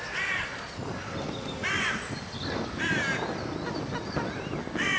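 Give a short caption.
Harsh cawing calls of a corvid, about a dozen short calls, some single and some in quick runs of two or three.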